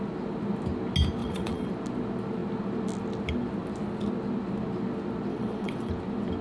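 Stainless knife and fork cutting through cheese toast on a ceramic plate, with one sharp ringing clink of metal against the plate about half a second in and a few faint clicks after. A steady low hum runs underneath.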